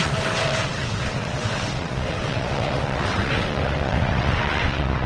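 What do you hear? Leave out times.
Jet aircraft engines, a steady rumble with a hiss, heard outdoors at an airfield.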